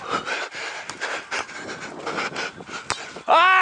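A beach volleyball player's hard panting breaths during a rally, opened by a sharp smack as the ball is played right at the start. Near the end the player lets out a loud, frustrated "ай!".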